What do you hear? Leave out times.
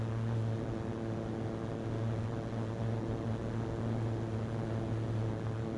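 Motor-driven propeller of a radio-controlled ASW28 model sailplane, heard from on board, running with a steady hum.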